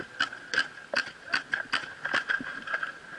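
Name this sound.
paintball marker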